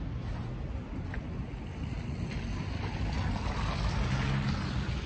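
City street traffic rumble, with a vehicle's tyres hissing through wet slush as it passes, swelling to a peak about four and a half seconds in.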